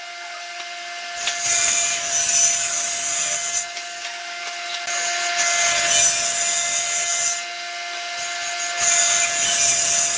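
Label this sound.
table saw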